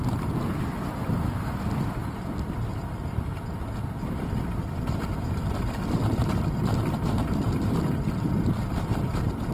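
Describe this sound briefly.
Steady rushing wind noise and low road rumble picked up by a handlebar-mounted GoPro Hero 2 on a moving bicycle, growing a little louder in the later part.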